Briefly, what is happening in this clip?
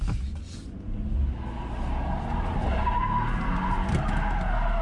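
A car driving, with a steady low road and engine rumble.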